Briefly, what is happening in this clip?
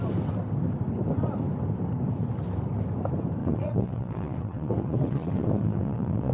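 Wind buffeting the microphone, with water noise, as a small wooden bangka moves across the sea.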